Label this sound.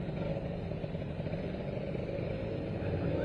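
motorcycle engine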